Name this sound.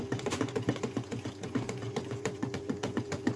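electrical hum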